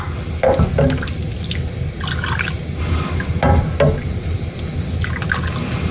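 Birria broth being ladled from a saucepan into a ceramic bowl: liquid pouring and dripping, with a few short knocks of the ladle against the pot and bowl.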